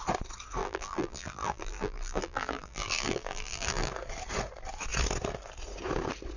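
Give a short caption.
Close-up crunching and crackling of frozen cola ice being bitten and chewed, a dense run of sharp cracks that goes on without a break.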